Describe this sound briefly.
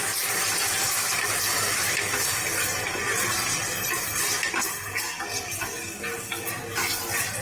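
Freshly added diced mutton sizzling in hot olive oil with onions and garlic in an aluminium pressure cooker, stirred with a wooden spoon that scrapes and now and then knocks sharply against the pot.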